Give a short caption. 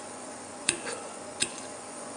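A metal fork clinking and scraping on a ceramic dinner plate while salad is picked up and eaten: a series of sharp clicks.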